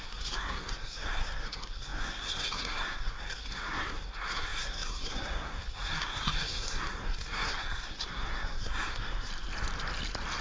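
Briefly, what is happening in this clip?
Water sloshing and splashing over the nose of a paddled surfboard right at a waterline-mounted camera, with a steady low rumble and repeated short splashes from the paddling strokes.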